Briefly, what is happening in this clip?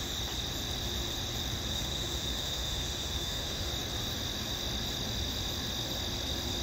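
Crickets chirping in a steady, faint, high-pitched trill that never lets up.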